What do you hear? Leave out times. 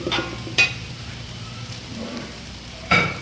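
Fried rice sizzling in a large pan as a spatula scrapes and knocks through it.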